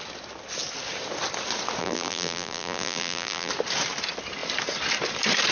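Footsteps crunching through dry leaves and brush, with twigs snapping, on the way down a ditch bank. Near the end comes a louder scraping rush as a foot slips on the slick, muddy bank.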